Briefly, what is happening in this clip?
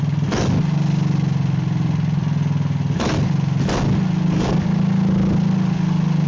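Go-kart engine running hard with its chain off, held at a steady high speed that its governor will not let it push past.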